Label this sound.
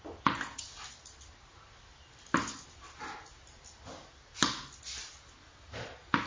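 tennis ball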